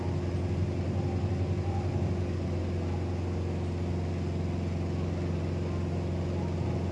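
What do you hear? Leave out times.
Steady low mechanical hum, like a motor running continuously, with a few faint higher tones held above it.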